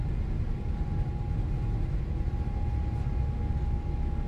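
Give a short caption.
General Electric GE90 turbofan engines of a Boeing 777-300ER at takeoff thrust, heard from inside the cabin over the wing: a loud, steady low rumble with a held whine through the takeoff roll and liftoff.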